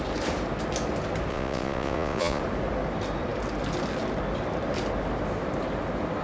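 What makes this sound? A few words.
microwave oven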